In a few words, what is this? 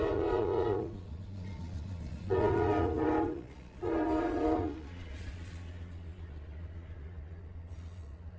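train horn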